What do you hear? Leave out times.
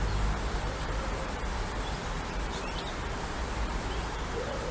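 Pigeons cooing in repeated groups of short, low, rounded notes, with faint chirps of small birds over a steady low rumble.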